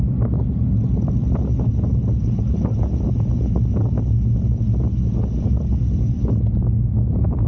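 Wind buffeting an action camera's microphone during a fast road bike ride in strong wind: a steady heavy rumble with many short ticks through it.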